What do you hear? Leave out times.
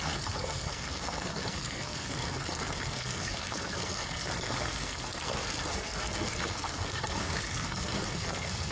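Water welling up from a submerged pipe outlet into a shallow pool, a steady bubbling and trickling without a break.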